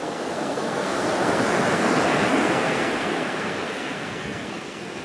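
Ocean surf: a wave breaking and crashing, its rush swelling to a peak about two seconds in and then fading away.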